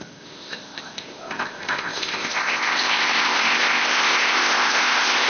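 Audience applause that swells gradually from near silence starting about one and a half seconds in, growing steadily louder and then holding.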